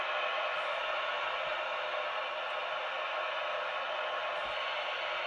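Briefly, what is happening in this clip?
Static from a Realistic TRC-474 CB radio's speaker.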